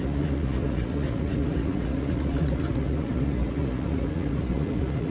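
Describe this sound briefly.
A steady mechanical hum and whir, like a motor running without change.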